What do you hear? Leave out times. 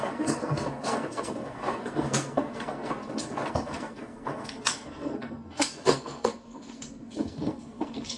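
Mahjong tiles clicking and clacking as players draw, discard and push them on the tabletop, over a murmur of voices.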